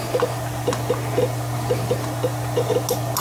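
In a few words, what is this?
computer mouse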